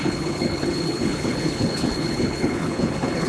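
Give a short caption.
Power forging hammer and forge-shop machinery running with a loud, steady, rhythmic clatter.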